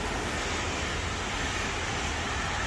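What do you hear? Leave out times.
Intermodal container freight train hauled by two E189 electric locomotives passing close by on the near track.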